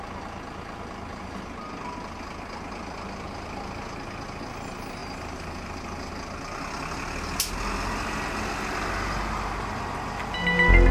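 A city route bus's engine running as the bus pulls away and turns the corner, getting louder after a sharp click about seven and a half seconds in. Near the end a short, loud low rumble comes with a few beeping tones.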